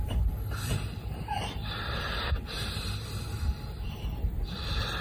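A large dog breathing noisily through its nose as it dozes, several separate breaths, with one short thump about two and a half seconds in.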